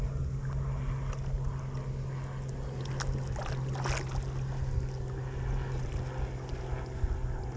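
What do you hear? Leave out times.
Kayak paddling: paddle strokes and drips on the water with scattered light knocks, over wind rumbling on the microphone and a steady low hum.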